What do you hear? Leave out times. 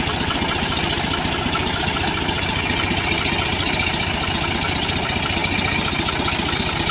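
John Deere farm tractor's diesel engine idling steadily, with a faint regular tick.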